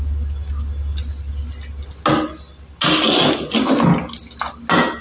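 Metal ladle stirring liquid soup in an aluminium pot: a low steady hum at first, then from about two seconds in a series of short swishes and scrapes of the ladle against the pot.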